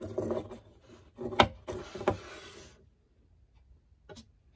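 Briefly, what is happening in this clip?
Plastic housing pieces of a refrigerator compressor start relay handled on a plywood board.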